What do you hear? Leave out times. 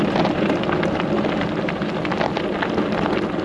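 Bicycle tyres rolling over a gravel track, a steady crunching and crackling of small stones.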